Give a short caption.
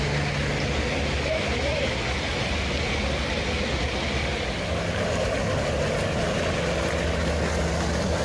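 Steady outdoor background.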